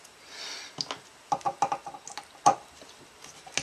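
Small metal screws and their shockproof washers clicking and clinking as they are undone with a screwdriver and handled. There is a soft rustle early on, then a scatter of sharp clicks, one standing out about two-thirds of the way through.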